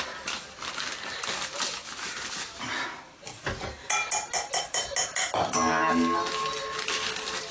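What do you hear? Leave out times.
Measuring spoon clinking against a bowl as powdered sugar is scooped and measured: a few light taps.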